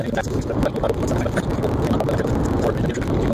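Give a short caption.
Steady road and engine noise heard inside a moving car, with no breaks.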